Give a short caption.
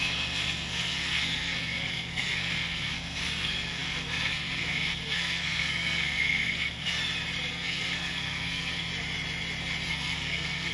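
Rail weld grinder running steadily, its grinding wheel grinding a fresh thermite weld flush with the steel rail head. A steady low hum sits under a high, wavering grinding screech.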